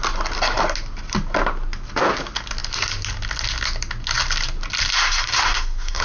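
Foil wrapper of a trading-card pack crinkling and tearing as it is ripped open by hand, with a sharp snap about two seconds in.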